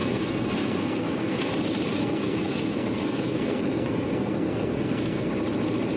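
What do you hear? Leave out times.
EMD 567-series two-stroke, Roots-blown locomotive diesel engine running steadily under power as the locomotive moves along, a loud, even sound with no change in speed.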